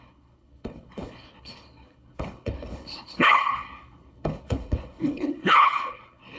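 A puppy barking: two loud, high barks, about three and five and a half seconds in, with a few soft knocks and thumps between them.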